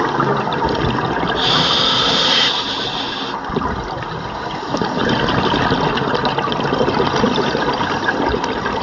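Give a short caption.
Scuba breathing heard underwater.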